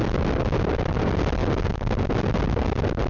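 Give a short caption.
Riding scooter: steady, loud wind noise on the camera's microphone mixed with the scooter's engine running.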